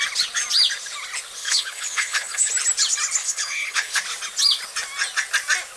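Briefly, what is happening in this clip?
Small birds chirping and twittering: quick runs of short, high notes, repeated again and again.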